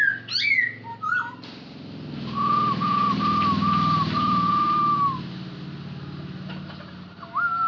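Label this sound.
laughingthrush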